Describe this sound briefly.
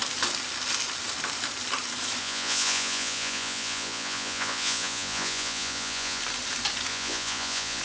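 Potato-starch-coated tofu cubes sizzling in a frying pan, with short clicks and scrapes of chopsticks turning the pieces.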